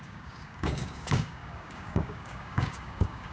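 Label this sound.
basketball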